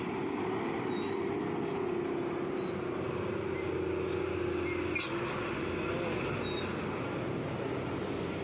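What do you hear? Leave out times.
Heavily loaded diesel cargo truck labouring slowly up a steep grade.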